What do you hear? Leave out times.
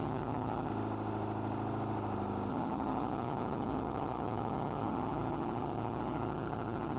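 Engine of a rubber-tyred logging machine with a hydraulic grapple boom, running steadily near idle while the boom works a load of rocks. Its note dips briefly and recovers several times as the machine takes load.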